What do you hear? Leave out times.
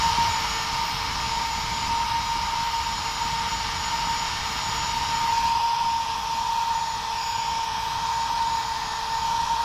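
A metal part being handled and scraped, with scattered clanks, knocks and a few brief metallic rings.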